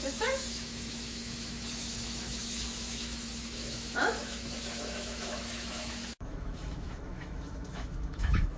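Kitten meowing a few short times near the start and once more about four seconds in, over a steady rushing noise with a low hum. The noise cuts off suddenly about two-thirds of the way through, followed by scattered knocks and a heavier thump near the end.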